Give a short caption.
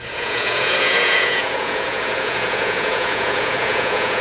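Bandsaw cutting the kerf slot into the eye end of a wooden axe handle.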